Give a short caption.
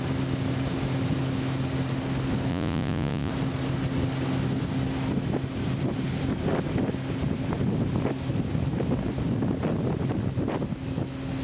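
Outboard motor of a long wooden river launch running steadily at cruising speed, a constant drone.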